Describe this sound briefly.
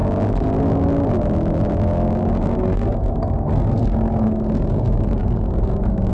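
Mercedes-Benz C63 AMG V8 heard from inside the cabin under hard acceleration.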